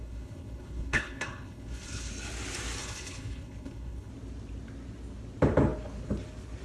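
Kix cereal poured from a glass bowl into a saucepan: a couple of clinks, then a light, high rattling rush of the dry puffed corn balls lasting about a second and a half. A couple of knocks of dishes and utensils follow near the end.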